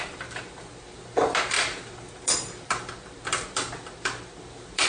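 Power and SATA cables being handled and pushed into the SSDs on the back of a PC case: an irregular string of sharp clicks, taps and rustles against the steel case panel, the loudest knock about five seconds in.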